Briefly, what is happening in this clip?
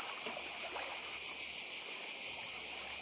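Cicadas singing in a steady, unbroken high-pitched chorus, with small waves lapping more quietly on a pebble shore underneath.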